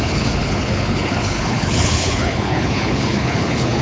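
MTR M-Train standing at the station platform, its steady running noise filling the air, with a short hiss about halfway through. Voices can be heard in the background.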